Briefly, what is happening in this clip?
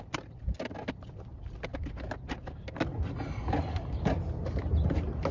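Light, scattered clicks and knocks of plastic hydroponic gutter parts being handled and fitted together, a gutter coupling being worked onto the joint between two gutters.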